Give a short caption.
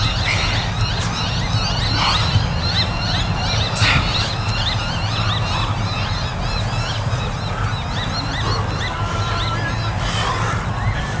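Many birds chattering and calling at once in a dense, continuous chorus, over a steady low rumble.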